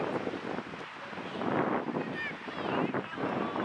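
Children's voices shouting across the pitch during a youth football game, short high calls coming one after another, with adult spectators' voices and wind buffeting the microphone underneath.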